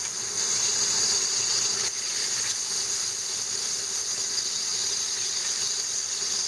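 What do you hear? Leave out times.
Oil sizzling steadily as split horse mackerel (aji no hiraki) pieces deep-fry in a frying pan, a constant bubbling hiss.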